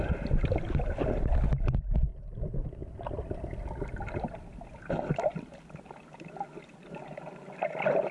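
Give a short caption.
Water sloshing and gurgling around a swimmer's waterproof GoPro housing, with scattered faint crackles.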